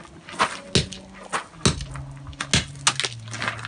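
Claw hammer striking a broken Fitbit on gravel: three hard blows about a second apart, with lighter knocks between them.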